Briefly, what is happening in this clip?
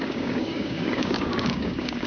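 Mountain bike riding fast down a dirt singletrack: the tyres rolling over dirt and rocks, with steady rattling and clinking from the bike.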